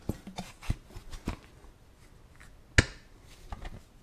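Handling noises from a Canton Accusump's aluminium cylinder as a hand reaches inside to push the piston out: scattered light clicks and rubs, with one sharp metallic knock about three seconds in that rings briefly.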